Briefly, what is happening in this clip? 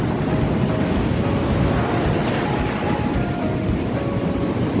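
Ocean surf breaking and washing up a sandy shore in a steady, loud rush, with wind buffeting the microphone.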